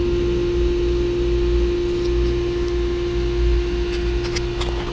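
A steady, single-pitched background hum over a low rumble, with a few faint clicks about four to five seconds in.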